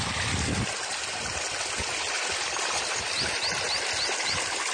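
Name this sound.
pump outlet water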